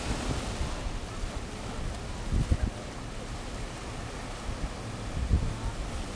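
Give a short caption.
Ocean surf washing over and around shoreline rocks.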